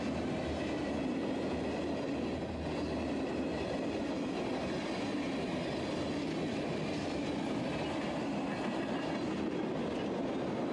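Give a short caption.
Empty railroad tank cars of a freight train rolling past, a steady, loud rumble and rattle of steel wheels on the rails.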